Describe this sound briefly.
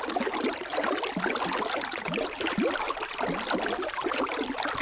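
Gentle lake waves lapping, a steady run of small splashes and trickles with no large surges.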